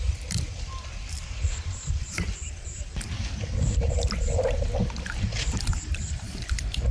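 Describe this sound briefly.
Water sloshing and splashing as hands rub peeled carrots in a plastic bowl of water.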